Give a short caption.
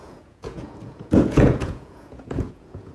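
Cardboard box being cut open with a utility knife: blade scraping and slicing through packing tape, with several sharp thunks of the cardboard as the flaps are pressed and pulled open.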